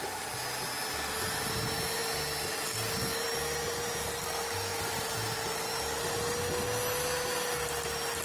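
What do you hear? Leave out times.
Electric hand mixer running steadily as its beaters whisk cake batter in a glass bowl.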